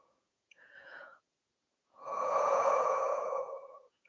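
A woman breathing while holding a stretch: a short faint inhale about a second in, then a long audible exhale of about two seconds.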